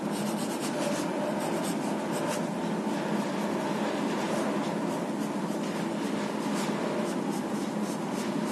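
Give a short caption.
Apsara graphite sketch pencil scratching across drawing paper in many short, repeated strokes as lines are drawn and shaded, over a faint steady room hum.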